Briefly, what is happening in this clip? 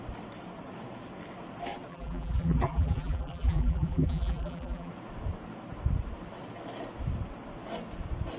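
Scissors snipping through stiff brown pattern paper in a run of short cuts, with the paper rustling as it is handled.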